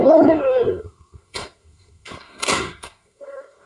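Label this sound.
dog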